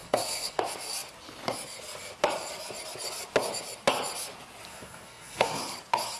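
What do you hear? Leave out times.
Chalk writing on a blackboard: irregular sharp taps and short scratchy strokes as the words are written, with brief pauses between them.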